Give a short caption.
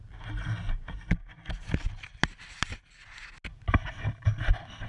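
Snow hissing and scraping under a rider turning through deep powder, in two long rushes, with sharp knocks from the handheld camera pole and a steady rumble of wind on the microphone.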